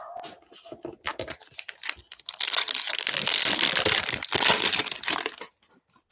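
A trading-card pack's wrapper being torn open: a few faint crinkles, then a loud crackling tear lasting about three seconds from about two and a half seconds in.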